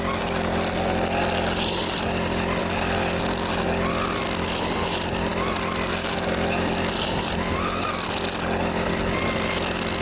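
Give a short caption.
Backpack brush cutter's engine running at a steady, fixed throttle while its spinning nylon line head cuts grass.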